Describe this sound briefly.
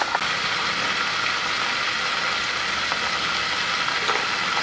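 Steady sizzling hiss from butter heating in a pan on the stove.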